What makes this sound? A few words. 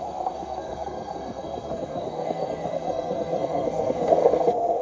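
RC truck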